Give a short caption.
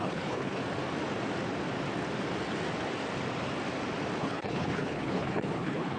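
Steady rush of ocean surf and wind.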